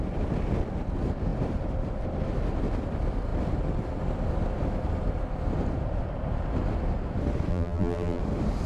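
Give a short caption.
Steady wind rush buffeting the microphone of a motorcycle rider's action camera at riding speed, with the motorcycle's engine and road noise running underneath.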